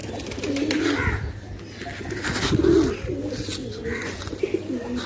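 Feral pigeons cooing, low wavering calls repeated and overlapping.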